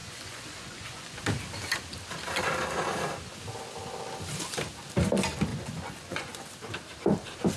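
Wooden knocks and thumps as a long pole is passed up and set against a frame of lashed poles. The knocks are scattered, with the loudest two near the end.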